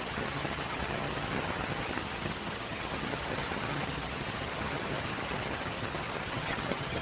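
Steady hiss of an old analog soundtrack with no programme sound on it, carrying a thin, high-pitched steady whine that wavers briefly near the end.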